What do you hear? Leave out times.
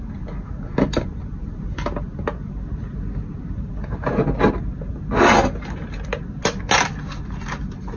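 Unboxing handling noise: sheets of watercolor paper rustling.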